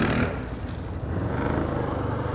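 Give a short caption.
ATV engine running at trail-riding speed, its low hum rising and falling with the throttle.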